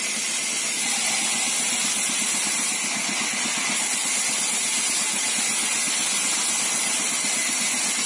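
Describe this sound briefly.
Large vertical sawmill band saw running steadily, a continuous hissing whir with no separate strokes.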